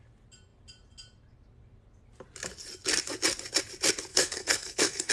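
A pepper mill grinding pepper with a rapid run of rasping twists, starting about two seconds in and lasting about three seconds.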